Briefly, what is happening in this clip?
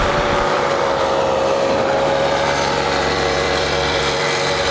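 Waves washing on a shingle beach, with wind on the microphone, the noise swelling and fading.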